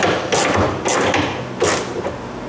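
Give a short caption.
Hand ratchet clicking in short runs of quick clicks as two bolts inside a truck door are tightened, with one louder metal knock late on.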